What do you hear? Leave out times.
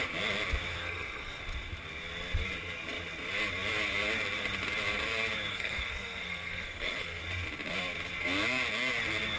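A 2005 Kawasaki KDX200's two-stroke single-cylinder engine revving up and down as the dirt bike is ridden along a trail, heard from a helmet-mounted camera.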